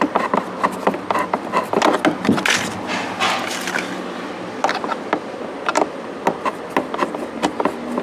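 Phillips screwdriver driving a screw into the glove box's side arm: a run of irregular sharp clicks and ticks, with a couple of short scraping rasps about three seconds in.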